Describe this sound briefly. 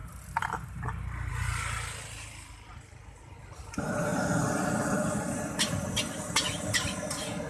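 Metal spatula scraping and clanking against a large steel wok as nasi goreng mawut (fried rice with noodles) is stir-fried, over a steady sizzling hiss.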